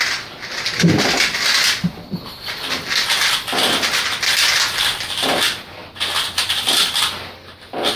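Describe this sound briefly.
Plastic 3x3 speedcubes being turned rapidly by hand, a stream of quick clicks and clacks.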